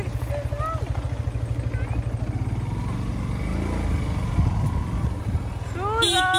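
A motorcycle engine runs with a steady low pulse on a ride along a dirt lane. Near the end a horn toots three times in quick succession, and this is the loudest sound. Children's voices are briefly heard at the start.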